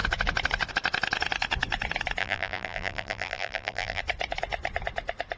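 White stork bill-clattering: a rapid, even rattle of bill clacks, about ten to twelve a second, held without a break and easing slightly in loudness in the second half.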